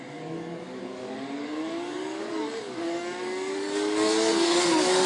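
Two sprint-race motorcycles accelerating flat out toward and past the listener. Their engine notes climb in pitch through the gears and drop back at each upshift, getting louder as the bikes close in, with a marked rise about four seconds in.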